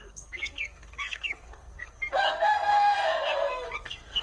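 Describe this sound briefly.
Caged quail and poultry chirping in short calls throughout.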